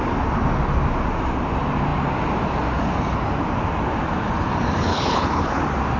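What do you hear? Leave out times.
Steady road traffic as cars and lorries pass.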